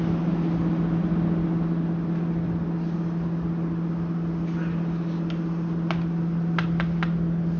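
Steady flight-deck hum with a constant low tone and its overtone, broken by a few short sharp clicks about five and a half to six and a half seconds in.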